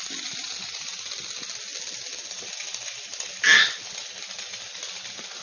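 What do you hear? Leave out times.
Battery-powered toy robot spider switched on, its small motor giving a steady high buzz as its legs rattle across a wooden floor.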